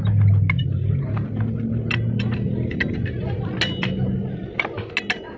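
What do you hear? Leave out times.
Steel spanners clinking and tapping against a brush cutter's centrifugal clutch as a tube spanner and a ring spanner are fitted and turned on it to take the clutch off.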